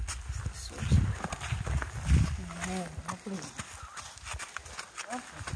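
A horse's hooves and a person's boots crunching on gravel as they walk, in irregular steps.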